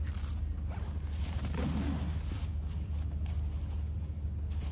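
A nylon medical aid bag being unzipped and rummaged through: a zipper pulling open, with irregular rustling and scraping of the packed supplies inside. A steady low rumble runs underneath.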